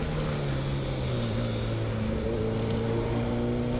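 Suzuki Hayabusa's inline-four engine running at highway cruise. Its note drops slightly in the first second as the throttle eases, then holds steady, with wind rush on the microphone.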